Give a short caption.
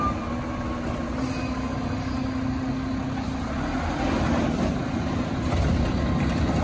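Mack garbage truck with a Curotto Can arm running.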